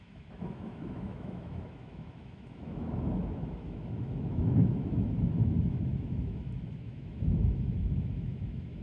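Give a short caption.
A long, rolling peal of thunder.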